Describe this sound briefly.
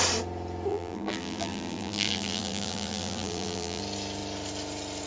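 A 12-volt water pump hums steadily while water runs from a pull-down faucet into the sink.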